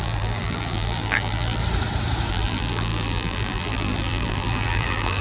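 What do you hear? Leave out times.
Steady low rumble of road vehicles idling, with no single event standing out.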